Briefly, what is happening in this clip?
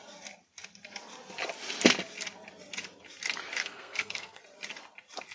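Hard plastic parts of a toy RC rock crawler's front axle and chassis clicking, knocking and rubbing as they are handled and pressed into place.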